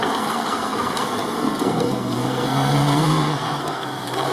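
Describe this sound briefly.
Engines of off-road rally side-by-side buggies revving hard under load on a dirt climb.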